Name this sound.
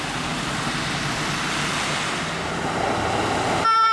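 ambulance siren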